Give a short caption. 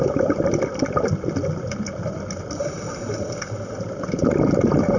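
Scuba diver breathing through a regulator, heard underwater: a short high hiss as a breath is drawn.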